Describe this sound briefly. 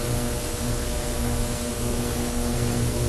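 Steady electrical mains hum with hiss, unchanging throughout.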